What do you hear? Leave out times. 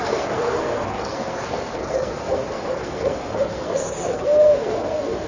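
Owls hooting in the daytime: a faint, rapid string of short hoots.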